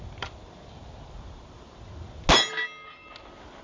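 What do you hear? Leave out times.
Shot timer gives one short beep.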